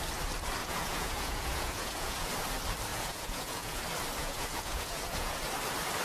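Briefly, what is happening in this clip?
Heavy tropical rain pouring steadily onto wooden decks, thatch and sea, with a low rumbling that swells and fades at times.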